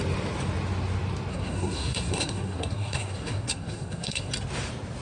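Small metallic clicks and scrapes as a motorcycle cylinder block is worked down over the piston and rings, with the cam chain passing through it. The clicks come scattered and light, bunching about two seconds in and again around four seconds, over a low steady hum.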